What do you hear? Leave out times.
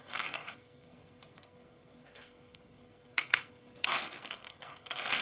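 A plastic bead-kit tray and its wrapping being handled.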